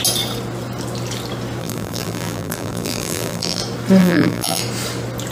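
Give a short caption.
Forks clicking and scraping on dinner plates as two people eat, a few light clicks over a steady low hum.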